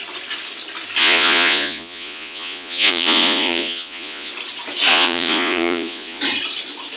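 Tap water splashing as sweet limes are washed by hand, swelling into four louder surges about every two seconds with quieter running water between.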